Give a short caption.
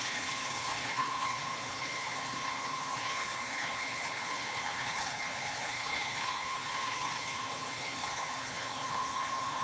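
Blow dryer running steadily on hair, a rush of air with a constant whine.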